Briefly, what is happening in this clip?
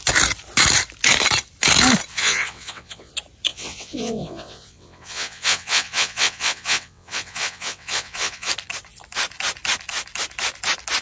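Small metal hand trowel scraping and digging into dry, gritty soil in a few loud strokes.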